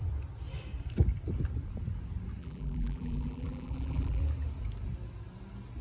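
German shepherd chewing and crunching a raw bone-in chicken thigh, with a sharp crunch about a second in, over a low rumble.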